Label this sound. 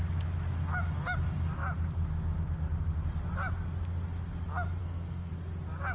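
goose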